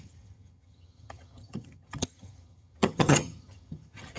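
Scattered clicks and knocks of hand tools and loose bolts being worked and handled on an engine, with a louder quick cluster of clicks about three seconds in.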